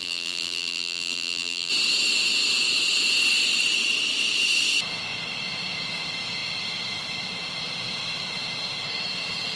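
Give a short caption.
F-16 and F-15E fighter jets' engines running at taxi: a steady high-pitched whine over a rumbling roar.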